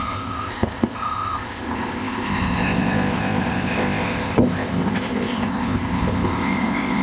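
A heavy landfill vehicle's engine runs steadily while its reversing alarm beeps twice. The engine revs up about two and a half seconds in and holds there. There is a sharp knock about four and a half seconds in.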